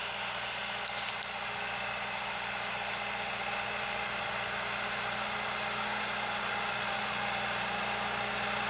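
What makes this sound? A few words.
tractor engine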